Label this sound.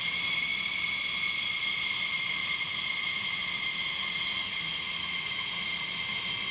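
jet engine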